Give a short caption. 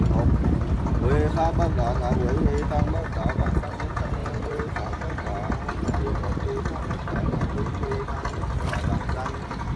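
Voices reciting Buddhist prayers in Vietnamese in scattered short phrases, over a steady low rumble.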